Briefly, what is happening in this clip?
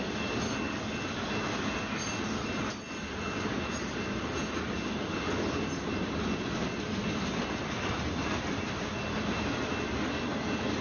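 Double-stack intermodal freight cars rolling steadily past: a continuous rumble of steel wheels on rail, with a thin high tone running through it.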